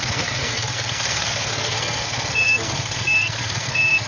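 Honda XRM motorcycle's single-cylinder engine idling while its turn-signal beeper gives a short high beep about every two-thirds of a second, starting about two and a half seconds in. The beeps follow the blinking turn signal and show that the newly fitted flasher relay is working.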